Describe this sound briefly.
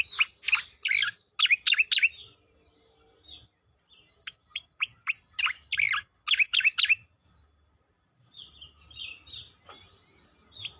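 Striated grassbird (cica koreng) singing: phrases of quick, sharply falling notes repeated in bursts, with short high chips between them.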